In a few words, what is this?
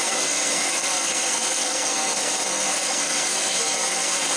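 bandsaw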